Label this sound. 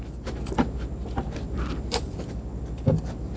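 sheet metal brake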